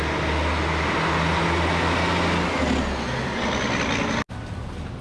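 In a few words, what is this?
vehicle horn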